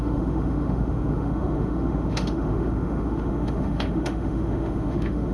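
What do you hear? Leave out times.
Steady low hum of a fan heater running.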